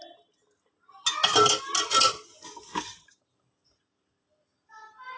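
A quick cluster of clinks and knocks from utensils against a metal cooking pot, with one more knock a second later, as cooking oil is poured in and the meat is moved with a spoon. A faint voice sounds in the background near the end.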